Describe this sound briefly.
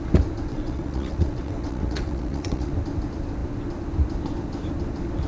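Plastic toy pieces clicking and knocking now and then as they are handled, over a steady low hum.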